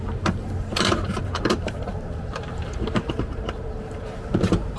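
Scattered light clicks and knocks of a heavy battery cable and its terminal being handled at a plastic junction box, with a sharper click near the end.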